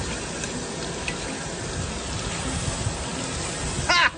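Crankshaft grinding machine running with its coolant splashing steadily over the turning Volvo Penta 8.1 crankshaft, a continuous watery hiss. A brief, louder sound with a rising pitch cuts in near the end.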